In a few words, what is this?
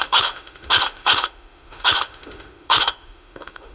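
airsoft gun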